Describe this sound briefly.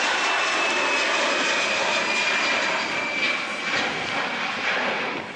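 Airbus A321's jet engines at take-off power on the runway: a steady loud rush with a high whine that slides slowly down in pitch as the airliner passes.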